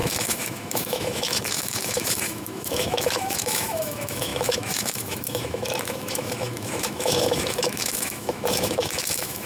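Sheets of printer paper being handled and folded in half on a wooden desk: intermittent crinkling and rustling, with light taps and scrapes as the folds are pressed down by hand.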